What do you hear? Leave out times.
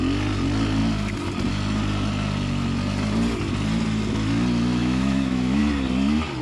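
Beta Xtrainer two-stroke dirt bike engine pulling along a trail, its note rising and falling as the throttle is worked on and off.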